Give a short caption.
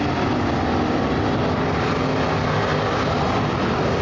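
A pack of dirt-track race cars running at speed around the oval, many engines overlapping in a steady, loud drone whose pitch rises and falls as cars go through the turns and down the straights.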